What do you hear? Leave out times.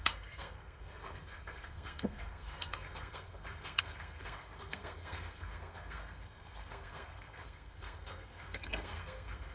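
Metal spoon clinking and scraping against a ceramic bowl and a plastic yogurt cup while scooping yogurt, with a handful of sharp separate clinks over a low steady hum.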